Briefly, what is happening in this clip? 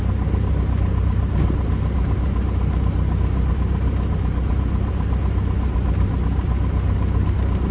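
Single-engine piston airplane's engine and propeller running steadily at low taxi power, heard from inside the cockpit as an even low rumble with a faint thin steady whine above it.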